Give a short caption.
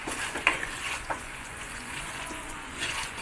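Masala paste and chicken pieces sizzling in oil in a pressure cooker, stirred with a wooden spatula that scrapes and knocks against the pot.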